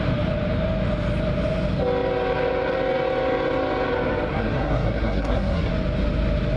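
An approaching diesel locomotive's air horn blows one long chord of several notes, starting about one and a half seconds in and lasting nearly three seconds, over a steady low rumble. It is the horn signal sounded as the train nears a grade crossing.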